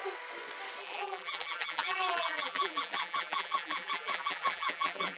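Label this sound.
toy dog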